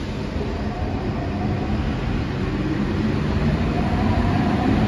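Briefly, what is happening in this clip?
Paris Métro line 14 rubber-tyred train pulling out of the station: the traction motors whine, rising in pitch and growing louder as it accelerates.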